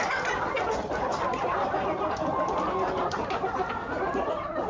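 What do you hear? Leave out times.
A large flock of hens and roosters clucking and calling continuously in an enclosed shed. Louder outbursts come several times.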